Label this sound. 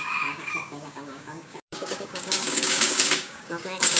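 crankshaft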